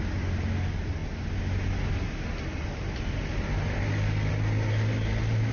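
Low, steady hum of a motor vehicle's engine running, which grows louder about three and a half seconds in.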